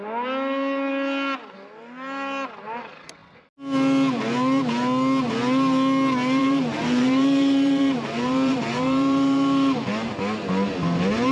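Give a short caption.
Arctic Cat mountain snowmobile engine revving up and down as the throttle is worked on and off while riding.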